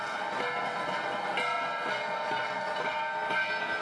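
An ensemble of flat bronze gongs (Cordillera gangsa) is being struck over and over. New strokes land about every half second to a second, and the metallic ringing tones overlap and carry on between them.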